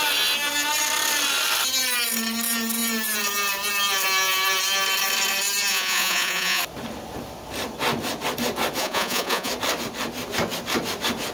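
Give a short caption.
A small power tool's motor whines as it cuts into the model plane's plywood and balsa fuselage structure. Its pitch sags under load and picks up again, and it stops and restarts several times.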